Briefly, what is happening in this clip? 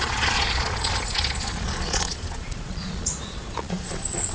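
Small birds chirping in short high calls at intervals.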